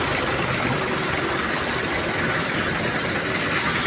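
Diesel tractor engine running steadily at low revs.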